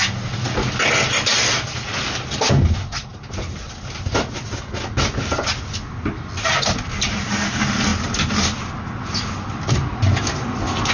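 Cardboard mock-up panels and cabinet doors being folded and handled: scattered knocks and scrapes, the loudest about two and a half seconds in.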